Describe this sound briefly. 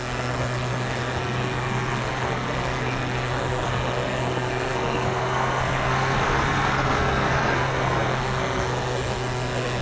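Radio-controlled model airplane's motor and propeller running steadily in flight, picked up close by the onboard camera, with a steady low hum under a rushing noise of the airflow.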